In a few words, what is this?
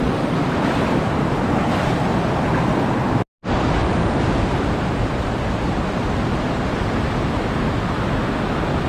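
stream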